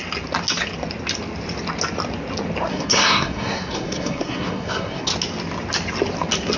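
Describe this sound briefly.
Close-miked eating sounds: wet chewing and lip smacks with many quick, irregular clicks as people chew rotisserie chicken and grapes with their mouths near the microphone.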